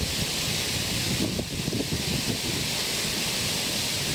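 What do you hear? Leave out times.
Creek water pouring over a low weir and churning into the pool below, a steady loud rush. Wind buffets the microphone in uneven low gusts over it.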